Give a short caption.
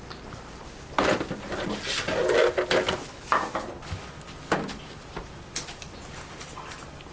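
Kitchen utensils and dishes clattering: scattered sharp clinks and knocks.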